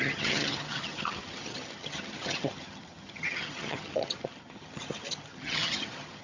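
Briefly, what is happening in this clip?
Near-quiet lecture-room tone with scattered faint clicks, small knocks and brief rustles.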